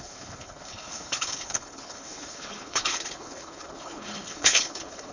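Tractor-drawn plastic-film laying implement running over a bed, a steady running noise with sharp rattles or clinks about every second and a half.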